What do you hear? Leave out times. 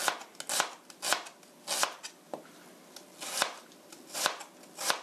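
Kitchen knife mincing onion on a plastic cutting board.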